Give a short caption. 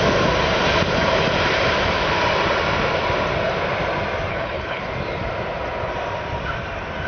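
Airbus A320 jet airliner passing close with its landing gear down, its engine noise building to a loud peak and fading.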